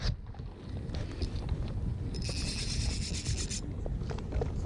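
A small spinning reel whirring with a raspy, fast-ticking sound for about a second and a half in the middle while a hooked fish is played on light line, over wind rumbling on the microphone.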